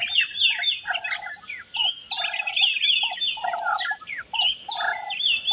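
Several birds calling at once: a low, harsh note repeats every half second or so, with higher notes swooping downward above it.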